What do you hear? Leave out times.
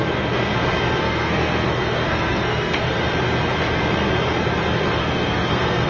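Steady mechanical drone from a running machine.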